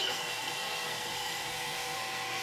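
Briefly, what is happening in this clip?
Belt grinder running steadily, a knife handle held against the abrasive belt and being sanded, with a few rough bursts of contact in the first moment.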